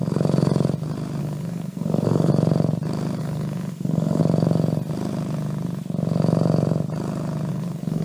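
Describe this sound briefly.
Domestic cat purring steadily.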